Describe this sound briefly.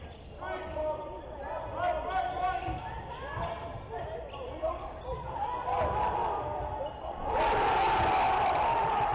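Basketball game sound in an echoing gym: a crowd shouting and cheering over a ball being dribbled on the hardwood floor.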